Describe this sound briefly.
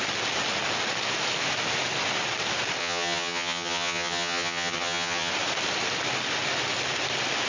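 Light rain falling steadily on the leaves of a deciduous forest, an even hiss with a few louder drops ticking here and there.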